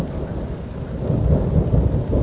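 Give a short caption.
Thunder rumbling deep and low.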